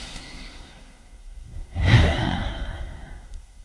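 A woman's slow, deep breaths, picked up close on a headset microphone as part of a deep-breathing exercise. There is a faint breath at the start, then a louder, long breath about one and a half seconds in that fades away.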